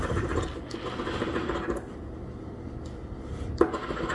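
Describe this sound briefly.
Metal coin scratching the coating off a scratch-off lottery ticket, faint.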